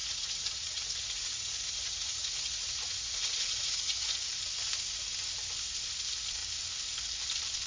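Butter-coated, spice-rubbed redfish fillets sizzling in a hot nonstick frying pan, a steady hiss with fine crackling. The sizzle swells a little about three and a half seconds in as a second fillet goes into the pan.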